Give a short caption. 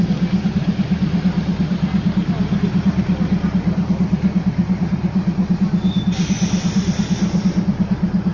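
Diesel passenger train heard from an open carriage window. Its engine runs with a fast pulsing beat.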